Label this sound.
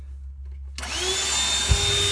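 handheld vacuum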